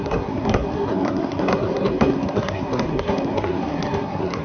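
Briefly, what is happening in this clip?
O gauge model steam tank locomotive pulling goods vans along the track: a steady running whir with irregular sharp clicks from the wheels on the rails.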